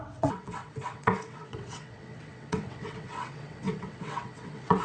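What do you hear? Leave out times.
Kitchen knife cutting raw beef on an end-grain wooden cutting board.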